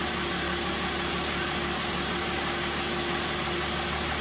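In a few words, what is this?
diesel engine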